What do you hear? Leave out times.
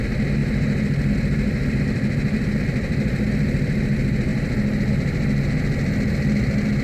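Kart engine running at a steady speed, heard from the kart's onboard camera.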